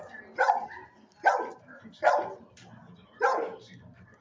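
Dog barking in a shelter kennel, about five sharp single barks roughly a second apart, each trailing off in the room's echo.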